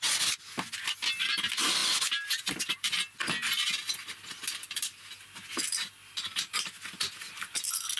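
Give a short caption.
Thin galvanized sheet steel rattling and scraping against a wooden workbench as the pieces are handled, with many sharp clicks and clinks from a hand pop-rivet tool joining them.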